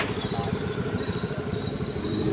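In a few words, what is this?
motorcycle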